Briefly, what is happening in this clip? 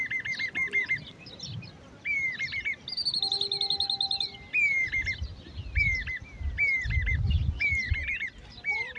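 Small birds singing.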